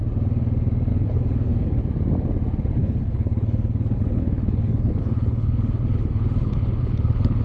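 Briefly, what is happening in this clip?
Honda TRX-420 ATV's single-cylinder four-stroke engine running at a steady speed while riding a rough dirt trail, heard close up from the handlebars. It makes a loud, even hum.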